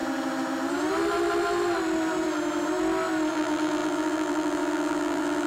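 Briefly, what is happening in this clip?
EMAX RS2206 2300KV brushless motors spinning propellers in flight: a loud, steady buzzing whine whose pitch steps up and back down a few times as the throttle changes.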